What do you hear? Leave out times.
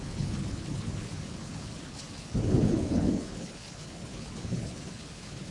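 Steady rain with thunder rumbling low several times.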